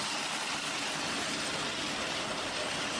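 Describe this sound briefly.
Metal wire shopping cart rolling over parking-lot asphalt, its wheels and basket rattling steadily.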